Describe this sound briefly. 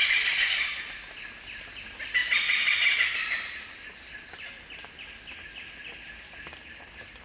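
Oriental pied hornbill calling.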